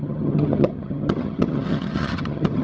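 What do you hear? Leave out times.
New Year fireworks going off all around.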